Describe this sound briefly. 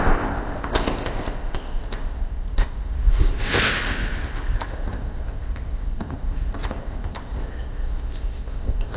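Light, irregular clicks and taps of hand tools and parts being handled and fitted in a truck's engine bay.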